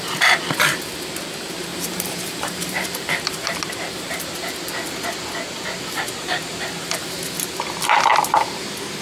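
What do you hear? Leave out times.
Papillon panting in a run of quick breaths, with small ticks and scuffs around it.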